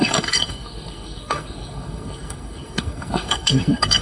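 Metal tools clicking and tapping against the valve springs of a cylinder head as the valve spring locks are worked free: a few sharp clicks at the start, one about one and a half seconds in, and a quicker run of clicks near the end.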